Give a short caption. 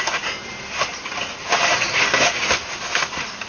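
Thin sheet-metal access-door frame being fitted into an opening cut in fibreglass duct board: irregular rattling, scraping and clicking of the metal.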